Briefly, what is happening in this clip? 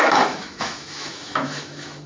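Hands and a screwdriver working inside an opened washing machine, taking off the detergent drawer's front panel: scattered clicks, knocks and plastic-and-metal clattering.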